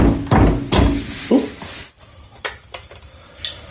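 Pliers clicking against a steel cotter pin as it is worked out of the castle nut on an ATV front wheel hub. There are a few sharp metallic clicks in the first two seconds, then a few faint ticks.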